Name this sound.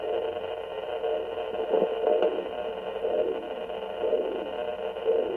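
fetal doppler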